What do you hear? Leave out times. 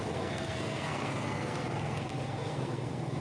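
A small engine running steadily with a low, evenly pulsing hum.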